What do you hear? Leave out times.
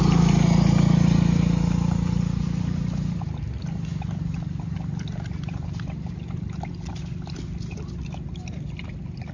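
Dogs lapping milk from plastic bowls, with small wet clicks.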